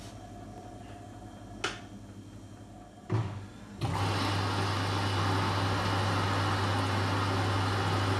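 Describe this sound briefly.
Bush WMNB712EW washing machine starting its first rinse: a few clicks.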